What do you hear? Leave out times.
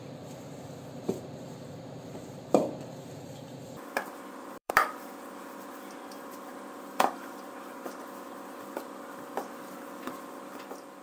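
A hand kneads crumbled chhena against a steel plate, giving a few light irregular knocks and taps on the metal over a steady low hum.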